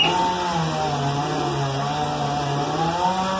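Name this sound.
motor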